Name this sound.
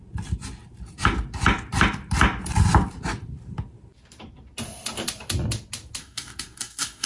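knife chopping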